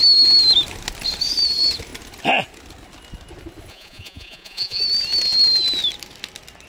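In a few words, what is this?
pigeon wings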